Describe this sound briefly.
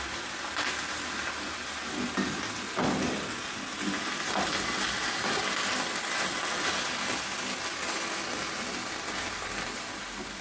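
Chopped mini cucumbers sizzling in a pan of hot olive oil with onion and garlic: a steady frying hiss. Now and then a short knock or scrape from the spatula against the pan.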